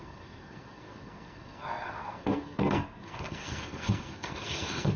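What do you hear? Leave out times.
Hard plastic drone parts and packaging being handled on a tabletop: a string of sharp clacks and knocks as pieces are picked up and set down, with crinkling of plastic bags in between.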